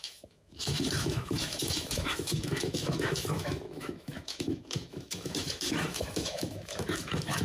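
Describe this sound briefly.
Two American bully dogs, an adult and a puppy, playing rough: panting and grunting, with claws clicking and scrabbling on a wooden floor.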